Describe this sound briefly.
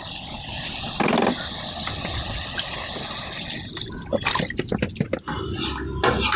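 Cooking in a wok: food sizzling with a steady hiss, a wooden spatula knocking and scraping against the pan, and liquid splashing and dripping, with several sharp knocks.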